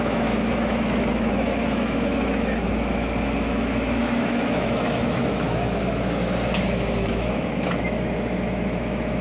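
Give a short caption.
Kato HD400SEV hydraulic excavator's diesel engine running steadily, with a few sharp clicks scattered through it.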